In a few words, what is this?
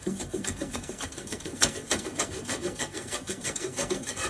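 wood rasp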